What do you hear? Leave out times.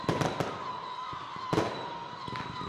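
Fireworks display: aerial shells bursting in quick clusters of sharp bangs over a continuous hiss.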